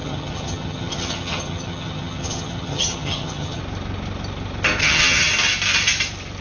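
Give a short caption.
Caterpillar D4C bulldozer's diesel engine idling steadily, with sharp metal clinks and rattles of a steel chain and cable being rigged.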